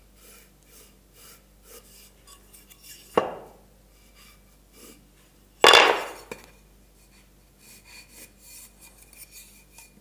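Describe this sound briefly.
Timber pieces knocked and set down against a wooden frame on a workbench while being marked out with a pencil.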